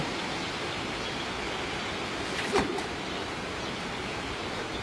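Steady rushing hiss, with a single brief knock near the middle.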